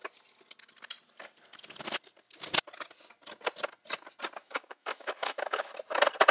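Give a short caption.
Hands handling a set of chrome ratcheting combination wrenches in a black blow-molded plastic tray.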